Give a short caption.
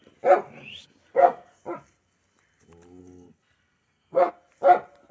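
A dog barking in three bursts of about four short barks each.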